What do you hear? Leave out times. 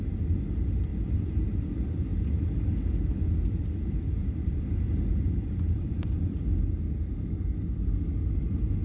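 Boeing 737-800 cabin noise on approach: a steady low rumble of engines and airflow heard from a window seat over the wing, with a faint steady whine above it.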